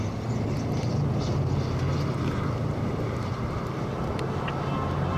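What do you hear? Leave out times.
Wind blowing hard across the microphone: a steady, low noise with a few faint clicks.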